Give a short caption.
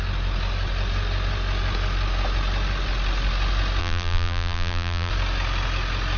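Old pickup truck's engine running steadily at low speed as it is driven on a rough road.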